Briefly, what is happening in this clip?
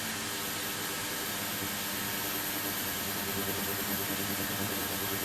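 Ultrasonic tank with its degassing and microbubble water-circulation system running, giving a steady hum.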